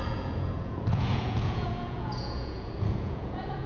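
High-heeled shoes stepping and stamping on a wooden gym floor, with several dull thuds over a low rumble, in a large echoing hall.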